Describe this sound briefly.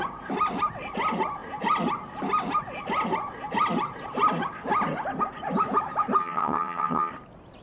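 Zebra calls.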